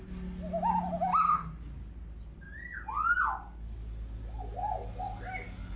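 Common hill myna calling in whistles: a wavering rising whistle about a second in, a loud arched whistle around three seconds in, then a quick run of short rising-and-falling notes near the end.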